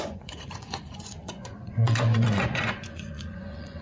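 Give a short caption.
Plastic blister packaging and a small cardboard box being handled and opened: rustling, crinkling and light clicks.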